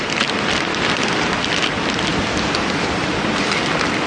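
Gyoza frying in a hot sandwich maker pan: a steady sizzling hiss of hot oil, with a few sharp crackles about half a second in and again near two seconds.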